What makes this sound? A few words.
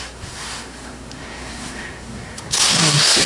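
paper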